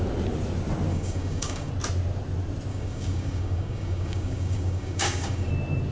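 1980s Hitachi lift in operation: a steady low machinery hum with a few sharp clicks, the loudest about five seconds in, and a short high beep near the end.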